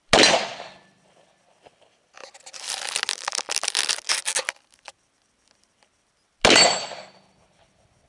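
Two AR-15 rifle shots about six seconds apart, each a single loud crack that dies away in about half a second. Between them comes a couple of seconds of dense crackling noise.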